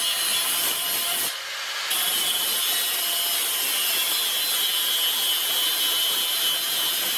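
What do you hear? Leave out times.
Angle grinder with a cutoff disc grinding the edge of a steel lawnmower blade held in a vise: a loud, steady grinding with a high whine.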